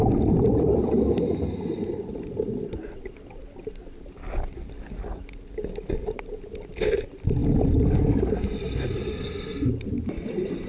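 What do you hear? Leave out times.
Scuba diver breathing through a regulator underwater.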